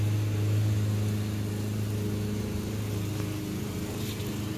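An engine running steadily at an even speed, a low constant hum.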